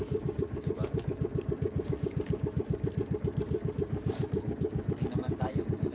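Small fishing boat's engine running steadily under way, an even, rapid putter of about eight beats a second.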